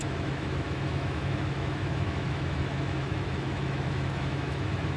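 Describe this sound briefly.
Water poured in a steady stream from a glass jar into a small glass mason jar, over a steady low hum.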